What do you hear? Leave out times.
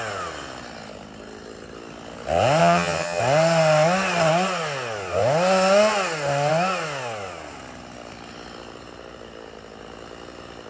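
Gas chainsaw revved again and again in short bursts while cutting saplings and brush, the engine climbing in pitch and dropping back each time.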